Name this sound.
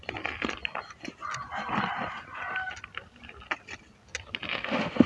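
rooster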